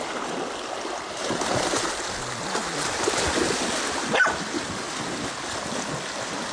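Swift, rain-swollen river water rushing over shallow rapids, with splashing as a dog wades through it. Just under halfway through, a dog gives one short yelp that rises sharply in pitch.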